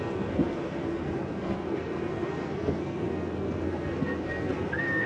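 A boat's motor running steadily under way, with water noise and wind on the microphone. Near the end, a thin high whistle wavers for about a second and a half.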